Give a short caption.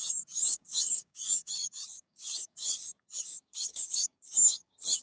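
Great tit nestlings begging in a nest box.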